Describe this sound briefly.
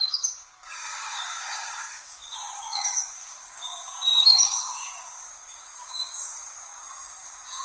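Wild birds chirping and calling, many short high chirps and whistles repeating over a steady background hiss.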